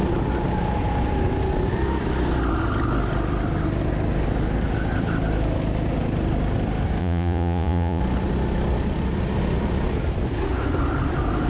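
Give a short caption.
Go-kart engine running hard at close range through a race lap, its pitch rising and falling over and over as the driver accelerates out of corners and lifts off for the next.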